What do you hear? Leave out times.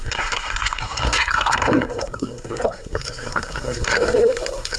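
Water sloshing and gurgling around a submerged camera, heard underwater.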